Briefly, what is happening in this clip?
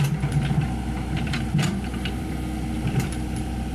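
Komatsu PC78US mini excavator's diesel engine running steadily as it digs, with scattered knocks and clanks from the bucket and arm working the soil.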